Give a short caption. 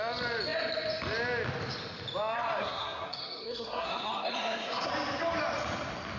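Basketball game sounds: sneakers squeaking on the court in a run of short rising-and-falling chirps, and the ball bouncing off the floor in sharp thuds, echoing in the hall.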